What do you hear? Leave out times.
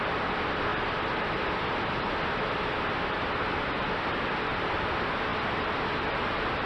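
Steady loud rush of airflow over a model plane's onboard camera, with a faint steady whine from its electric motor and propeller.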